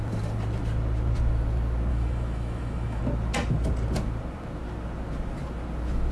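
A few sharp knocks as white shelf panels are set upright onto low cabinets, the loudest about halfway through, over a steady low hum.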